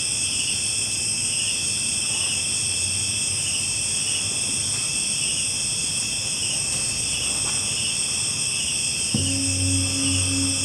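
Steady chirring of crickets, a high trill pulsing about twice a second. About nine seconds in, a large metal singing bowl begins to sound with a low, wavering hum.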